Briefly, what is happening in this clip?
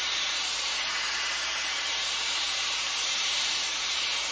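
Shark HD430 FlexStyle air styler blowing hot air through its curling barrel, with a lock of hair wrapped around it: a loud, steady rush of air.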